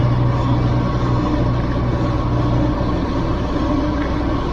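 Land Rover Defender driving along a paved road: steady engine hum with tyre and road noise.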